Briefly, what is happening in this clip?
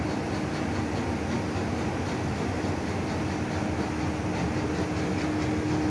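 Steady mechanical hum and rumble with a held low tone, unchanging throughout.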